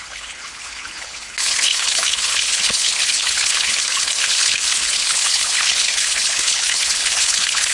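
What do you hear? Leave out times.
Water trickling and splashing steadily into a small pond.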